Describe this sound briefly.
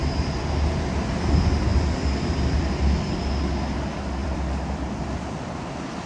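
Sea waves washing in steadily along a seawall, with wind on the microphone.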